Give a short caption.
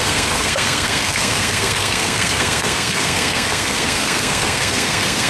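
Steady rain falling onto a shallow pool of standing water: a constant even patter, with now and then a single louder drop standing out.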